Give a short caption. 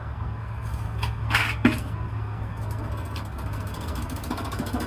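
A low steady hum under a few sharp clicks and knocks.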